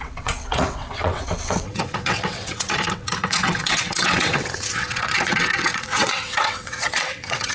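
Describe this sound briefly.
Plastic and metal parts of a 2021 Nissan Rogue LED headlight clicking and clattering against each other and the workbench as wire harness clips are unclipped and the reflector pieces are pulled apart and set down.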